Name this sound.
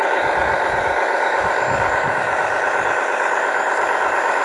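RC truck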